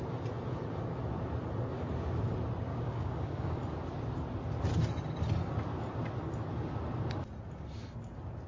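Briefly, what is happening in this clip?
Steady engine and road noise inside the cabin of a 2002 camper van cruising at freeway speed.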